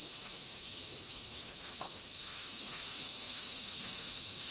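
Steady, high-pitched insect chorus, an unbroken continuous drone.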